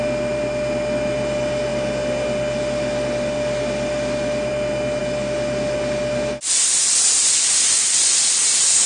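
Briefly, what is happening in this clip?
Jeweler's polishing lathe motor running steadily with a constant hum while a gold ring is buffed.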